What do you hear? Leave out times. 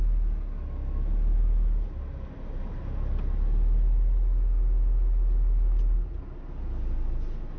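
Scania R410 truck's 13-litre six-cylinder diesel engine running hard under load, heard from inside the cab, as the truck tries to climb away in a higher gear on snow.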